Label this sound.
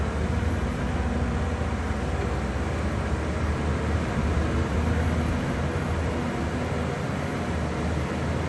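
diesel engine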